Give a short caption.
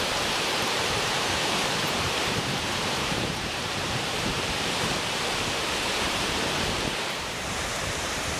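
Ocean surf breaking and washing up a flat sandy beach, a steady rush, with wind rumbling on the microphone.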